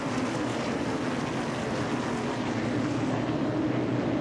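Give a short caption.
Racing car engines running hard and continuously, their pitch sliding down and back up several times as cars pass.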